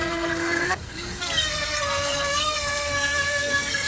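Dremel rotary tool running with a cutting bit as it cuts a slot in the plastic blank of a UTV's dash switch panel. Its steady whine sits lower for about a second, dips briefly, then holds at a higher pitch.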